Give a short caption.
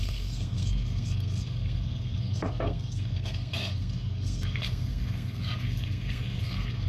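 Pork rib pieces sizzling as they sear in a stainless steel pan.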